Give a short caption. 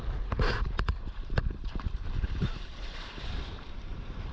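Wind buffeting the microphone on a stand-up paddleboard in a steady low rumble, while choppy waves slap and splash against the board with many short sharp hits.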